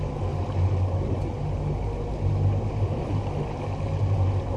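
Boat engine running steadily at trolling speed, a low even drone that swells and eases slightly.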